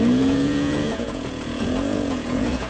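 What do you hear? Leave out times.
Enduro motorcycle engine revving up and down as the throttle is opened and closed on the trail.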